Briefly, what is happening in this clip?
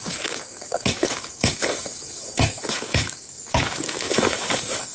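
Footsteps in rubber boots walking over freshly cut grass and dry palm fronds, with a handful of sharp knocks and snaps at irregular intervals.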